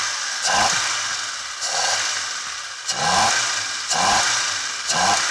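Citroën Saxo petrol engine with an open cone air filter, lubricated with washing-up liquid instead of oil, blipped by hand at the throttle: five quick revs about a second apart, each rising and then falling back toward idle.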